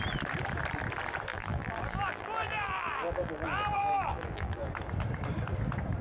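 Men shouting on a football pitch in celebration just after a goal, with short calls that rise and fall in pitch, loudest about three and four seconds in, over scattered sharp knocks.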